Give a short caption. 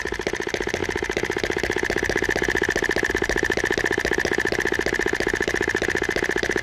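Microcosm M12 (Eachine ET5) miniature single-cylinder four-stroke petrol engine at a very slow idle.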